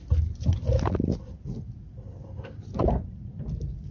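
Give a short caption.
Scattered scuffing and handling noises.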